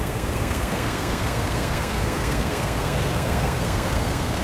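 Steady rain falling, an even hiss with no distinct events.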